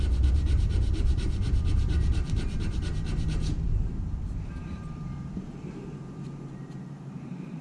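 A small wooden piece rubbed back and forth by hand on a sheet of sandpaper laid flat on the bench, in rapid, even strokes that stop about three and a half seconds in. The edge is being sanded down so that a tapered joint lines up.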